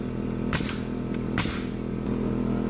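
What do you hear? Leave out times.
Pneumatic framing nailer firing nails into cottonwood girt boards.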